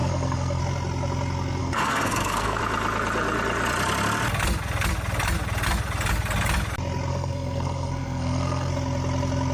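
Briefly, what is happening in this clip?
Diesel tractor engine sound idling and revving, in segments that change abruptly as if cut together.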